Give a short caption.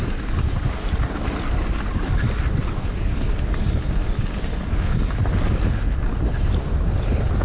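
Wind buffeting the microphone of a mountain bike's action camera while riding along a dirt and gravel singletrack, with tyre rumble and small knocks and rattles from the bike.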